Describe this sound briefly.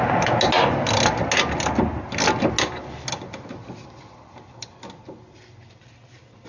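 Hand socket ratchet clicking and metal tools clinking as a suspension bolt is turned, with a combination wrench holding the bolt head. Sharp clicks and clanks come in scattered groups.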